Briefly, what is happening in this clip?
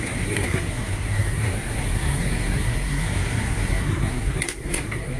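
Steady low background rumble.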